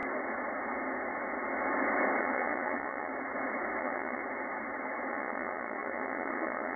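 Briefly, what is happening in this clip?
Receiver audio from a FlexRadio software-defined radio on 20-metre upper sideband: a steady hiss of band noise squeezed into a narrow voice passband.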